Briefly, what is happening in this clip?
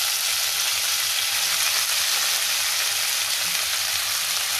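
Shredded cabbage sizzling in hot tempering oil in a kadhai.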